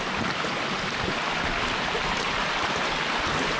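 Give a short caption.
A rocky mountain stream rushing and splashing over stones in small cascades, as a steady hiss.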